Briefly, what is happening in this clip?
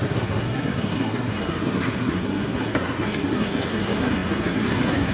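Steady low hum of an engine running, with a handful of short faint clicks scattered through it.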